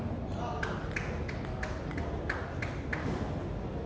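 Table tennis rally: the ball clicks sharply off the bats and the table about three times a second, some eight strikes in all, starting about a second in and stopping a little after three seconds when the point ends.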